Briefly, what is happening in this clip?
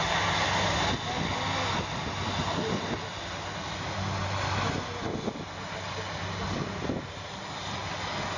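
Airbus A380's four jet engines heard from the ground during a flying-display pass.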